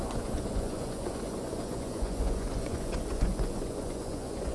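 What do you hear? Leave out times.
Miniature ride-on steam locomotive running along a small-gauge track.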